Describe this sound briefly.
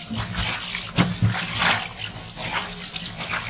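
Tap water running into a stainless-steel sink while a soapy cloth kitchen towel is squeezed and scrubbed by hand, in irregular splashes.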